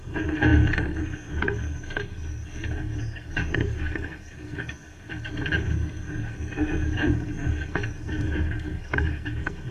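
A boxing bout in a ring: a run of short, high squeaks goes on through most of it, over scattered knocks and scuffs from the boxers' footwork and punches.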